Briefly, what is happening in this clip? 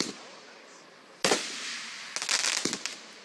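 A 500-gram fireworks cake firing shot after shot.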